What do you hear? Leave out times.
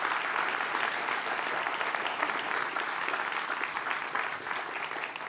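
Audience applauding.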